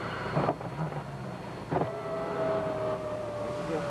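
A small electric motor whines at a steady, slightly falling pitch for about two seconds, starting with a click halfway through, over the steady rumble of a car cabin. There is another click about a second in.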